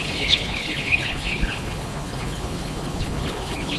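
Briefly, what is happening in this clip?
Small songbirds chirping and twittering in several bouts, quick rising and falling whistled notes, over a faint steady hiss.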